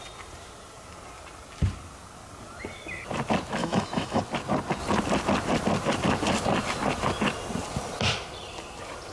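Rapid, even strokes of a hand tool on wood, about five a second for about four seconds, followed a little later by a single sharp crack, the loudest sound. A dull thud comes a couple of seconds before the strokes begin.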